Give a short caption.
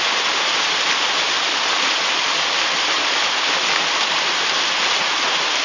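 Small waterfall splashing into a shallow rocky pool.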